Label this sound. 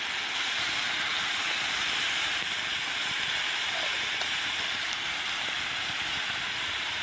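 frying food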